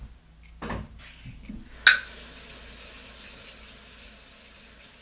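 Kitchen sounds: a few soft knocks, then a sharp clack about one and a half seconds in, followed by a steady hiss of running water or frying.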